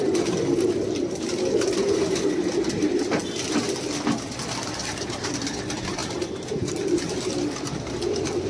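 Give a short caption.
Many domestic pigeons cooing at once, a steady overlapping chorus of low coos with a few faint clicks.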